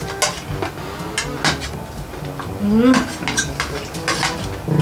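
Cutlery clinking and scraping against plates while eating, a series of sharp irregular clicks. A brief voice-like hum rises in pitch about three seconds in.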